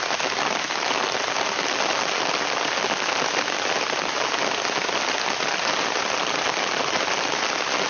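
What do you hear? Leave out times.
Heavy downpour: a steady, even rush of rain and running water with no breaks or separate sounds.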